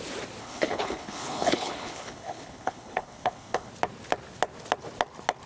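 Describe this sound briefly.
Rubber mallet tapping a staple into a tree trunk.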